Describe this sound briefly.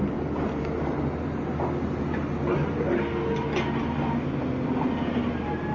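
Hydraulic excavator working: the diesel engine runs steadily under load with a wavering hydraulic whine, broken by sharp clanks and knocks from the bucket, soil and stones.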